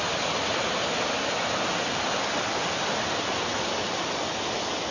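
Rushing water of the South Esk River's rapids and falls in the rocky gorge: a loud, steady rush that begins to fade near the end.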